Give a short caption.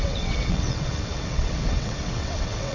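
Outdoor marsh ambience.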